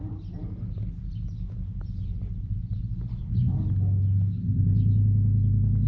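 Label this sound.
door latch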